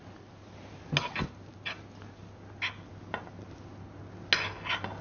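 Metal spoon clinking and scraping against small fluted tartlet tins as apple compote filling is packed down into them: a series of short, sharp clinks, the loudest about a second in and near the end.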